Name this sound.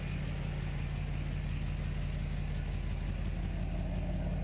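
diesel engine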